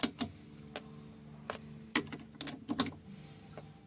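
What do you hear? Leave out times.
A tap being turned by hand with a tap wrench, threading a drilled hole for a drawbar: irregular sharp metallic clicks and ticks, some in quick pairs, over a faint low steady hum.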